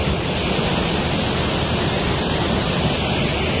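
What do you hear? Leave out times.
Floodwater in a swollen river rushing past: a loud, steady rush of fast water that does not let up.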